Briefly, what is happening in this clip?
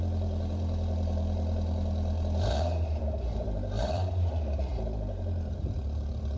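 Toyota MR2's swapped gen-4 3S-GTE turbocharged four-cylinder running at a steady idle through a cat-back exhaust.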